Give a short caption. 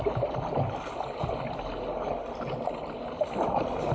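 Water rushing and splashing around the hull of a Stealth 457 fishing ski paddled through open-sea chop, with the irregular splash of the paddle blades entering and leaving the water on each stroke.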